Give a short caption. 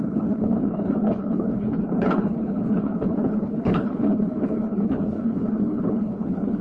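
Steady rolling rumble of a bicycle ride heard from the bike itself.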